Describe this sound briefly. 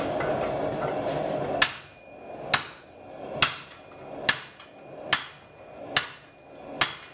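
Hand hammer striking a steel drift driven through the red-hot eye of a hatchet head set over a hole in a swage block, opening up the eye. The blows come in several quick rounds, many of them ringing with a high tone. Between rounds there is a steady rushing noise.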